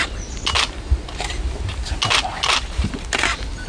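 Dry bamboo leaf litter crunching and rustling under boots in about six short, crisp bursts as a person shifts and crouches on it.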